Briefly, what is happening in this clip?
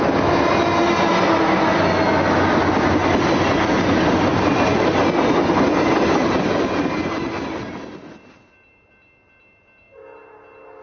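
Diesel freight train passing close by.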